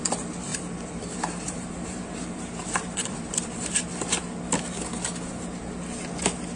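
Thin paperboard packaging being unfolded and opened by hand: scattered soft taps, rustles and clicks of card and paper, with a sharper tick near the end.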